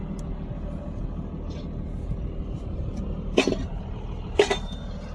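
Two sharp metallic clanks about a second apart, a little past halfway, from the metal couplings of lay-flat umbilical slurry pipe being handled, over a steady low rumble.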